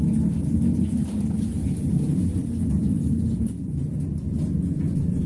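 Water poured from a plastic jug splashing onto ice and frost inside a chest freezer being defrosted, over a steady low rumble.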